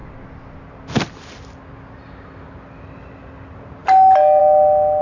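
A single short click about a second in, then a wall-mounted intercom doorbell pressed, chiming a two-note ding-dong, a higher note then a lower one, that fades away slowly.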